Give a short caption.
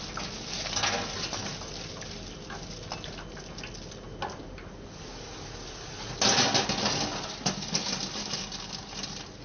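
Chicken frying in hot oil with a steady sizzle, along with metal utensils scraping and clanking against pans as the pieces are stirred and tossed, louder and busier in two stretches. The sound changes abruptly several times.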